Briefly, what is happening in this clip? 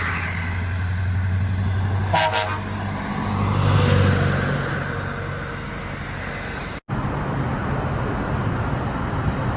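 Scania V8 trucks with open exhaust pipes driving past.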